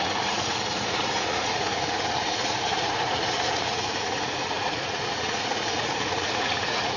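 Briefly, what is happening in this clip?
Helicopter hovering close by: loud, steady rotor and engine noise with a low, even hum.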